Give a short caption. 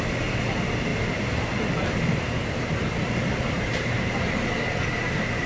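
Interior running noise of a Busan Metro Line 1 subway car under way between stations: a steady low rumble from wheels and car body, with a faint constant high whine.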